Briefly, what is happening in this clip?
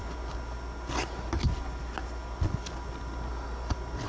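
Trading cards being handled and flipped through in the hands: irregular light clicks and taps of card edges.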